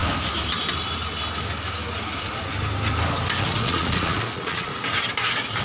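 Irregular metal clicks and scrapes from a hand clearing out a large aluminium mixing bowl at a street-food stall, over a steady low rumble of street noise.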